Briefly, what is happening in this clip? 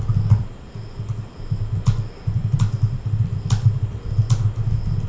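Typing on a computer keyboard: a quick, uneven run of dull key thuds with a few sharper clicks.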